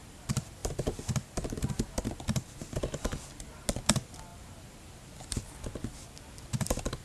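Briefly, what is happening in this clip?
Typing on a MacBook Air M1's scissor-switch Magic Keyboard: quick runs of light key clicks in bursts, with short pauses between them.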